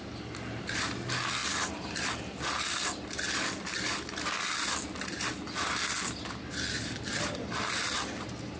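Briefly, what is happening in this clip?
Crispy fried onions (birista) being crushed between the fingers on a plate.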